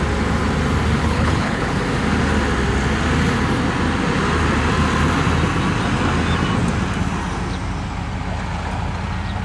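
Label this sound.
construction machinery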